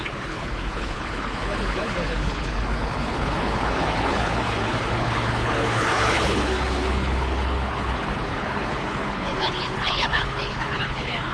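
Street traffic with a motor vehicle passing close by: a low engine rumble swells about three and a half seconds in, peaks a couple of seconds later and drops away about seven and a half seconds in. Passersby are talking.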